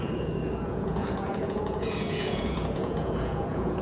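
A faint, rapid run of small ratchet-like clicks, about a dozen a second, starting about a second in and lasting some two seconds, over low room noise.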